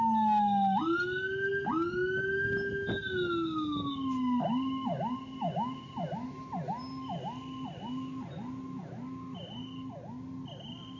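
Ambulance siren. It starts with a long slow wail that falls, jumps up and glides down again, then about four and a half seconds in switches to a fast yelp of about two sweeps a second, and cuts off abruptly near the end.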